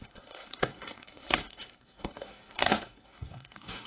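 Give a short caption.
Plastic shrink wrap being torn and crumpled off a cardboard Donruss football trading-card mega box as it is unwrapped and opened. The crinkling comes in irregular spells.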